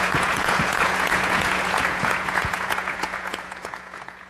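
Audience applauding in a hall, a dense patter of clapping with some sharp nearer claps standing out, fading away near the end.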